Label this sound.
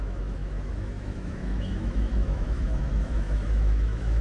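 traffic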